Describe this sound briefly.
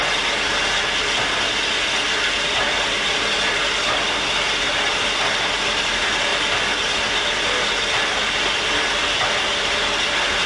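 Standing 2-6-2 steam locomotive hissing steadily as steam escapes, with no chuffing.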